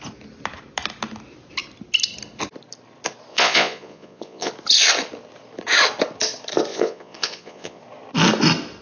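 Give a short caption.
Clear shampoo being squeezed out of a plastic squeeze bottle into a ceramic bowl. A series of short wet squirts and sputters comes as the bottle is squeezed to empty it, with small clicks and taps of handling in between.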